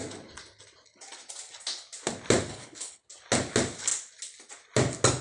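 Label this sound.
dog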